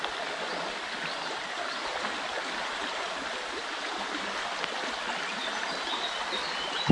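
River water running steadily, with a single sharp click near the end.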